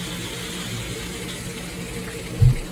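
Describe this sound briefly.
Carbonated soda poured from a can into a glass of ice, with a few sharp clinks as the pour starts. A long fizzing hiss follows and slowly fades.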